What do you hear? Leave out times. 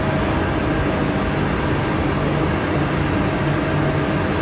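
Large girth gear and pinion drive running, turning the gear slowly, with a steady mechanical hum and no distinct knocks.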